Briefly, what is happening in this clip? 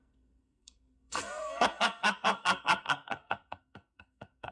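A man laughing.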